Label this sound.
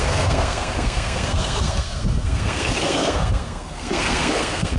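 waves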